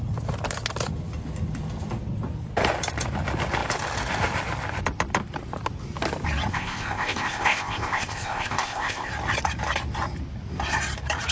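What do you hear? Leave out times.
A metal spoon scraping and clinking against a metal cooking pot as a rehydrated stew is stirred and scooped.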